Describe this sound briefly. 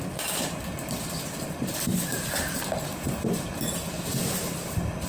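Wire whisk clinking and scraping against a glass mixing bowl as thick batter is stirred, in irregular clicks and knocks.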